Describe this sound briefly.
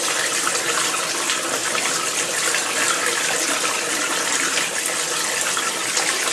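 Kitchen mixer tap running a thin stream of water into a stainless steel sink.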